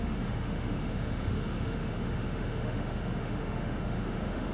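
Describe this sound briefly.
Peterbilt heavy wrecker's diesel engine running with a steady low rumble.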